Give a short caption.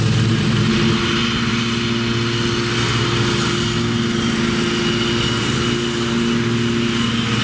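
An engine running steadily.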